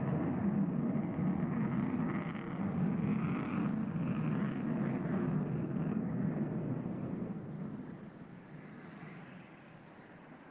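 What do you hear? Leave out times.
Jet noise of an F-16 fighter's single afterburning turbofan during a display pass.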